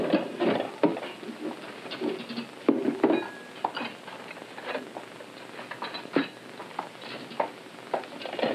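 Refrigerator door and a white hydrator box being handled: irregular knocks and clicks as the box is lifted out and set down on a table, over a steady crackling hiss.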